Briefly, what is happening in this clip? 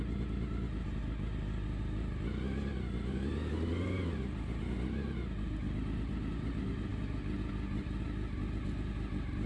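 Honda CBR400 inline-four engine in a sport bike, first running under way with its pitch easing, rising and falling as the throttle changes.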